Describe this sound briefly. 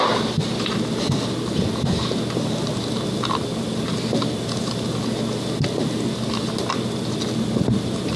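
Hamster nibbling on hard green food pellets: irregular small crunching clicks.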